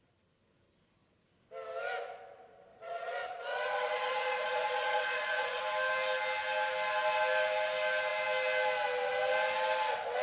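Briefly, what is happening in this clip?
Steam whistles of Shay geared steam locomotives, several tones sounding together.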